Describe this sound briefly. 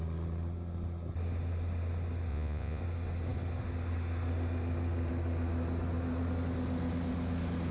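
Lamborghini R6.185 DCR tractor's six-cylinder diesel engine running steadily under load as it pulls a five-furrow reversible plough through heavy wet soil.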